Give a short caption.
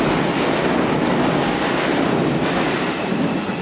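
Seibu 6000-series electric commuter train pulling into the station: loud wheel and running noise with scattered knocks.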